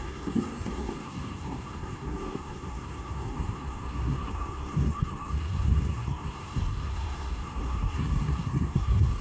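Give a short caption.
Southern Railway S15 class No. 506 steam locomotive moving slowly.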